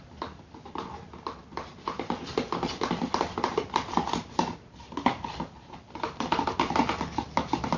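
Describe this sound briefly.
Plastic spoons stirring a thick glue-and-baking-powder slime mixture in plastic tubs, clicking and scraping against the tub sides in rapid runs of clicks, broken by a few short pauses.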